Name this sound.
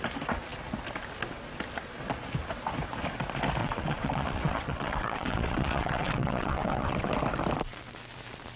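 horse hooves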